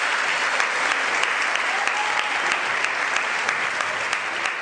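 Audience applauding: a dense, steady clatter of many hands clapping, with a single voice calling out briefly about two seconds in.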